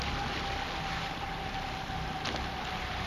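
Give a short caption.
Outboard motor of a coaching launch running steadily.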